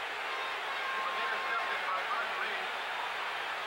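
Steady stadium crowd hubbub from a football crowd, heard through an old TV broadcast's narrow-band sound.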